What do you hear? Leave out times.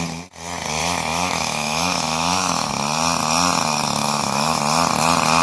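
Small piston engine of an Extra RC model aerobatic plane running at low, uneven revs.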